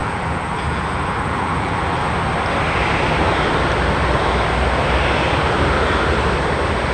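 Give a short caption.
Steady traffic noise from a nearby motorway, swelling and easing as vehicles pass.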